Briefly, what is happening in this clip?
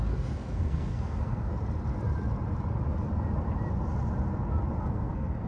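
Car cabin sound while driving: a steady low rumble of engine and tyres on the road, with the engine note shifting up and down a few times as the speed changes.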